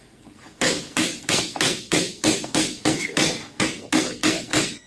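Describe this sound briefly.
Mallet tapping on the steel windshield top rail of a Willys MB, seating it down onto the glass seal.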